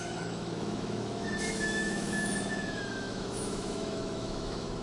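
Keihan 2600-series electric train standing at a platform: compressed air hisses out about one and a half seconds in, with a thin whistling tone that slowly falls, and again briefly near four seconds, over a steady low hum.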